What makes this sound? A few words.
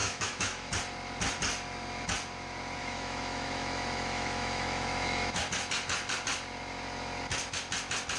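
staple gun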